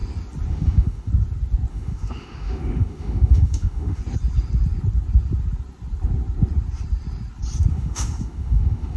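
Close-miked chewing and wet mouth sounds of a person eating saucy spicy noodles, an irregular run of soft smacks with a few sharp little clicks.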